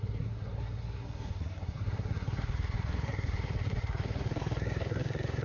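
An engine idling: a steady, rapidly pulsing low throb that gets a little louder about two seconds in.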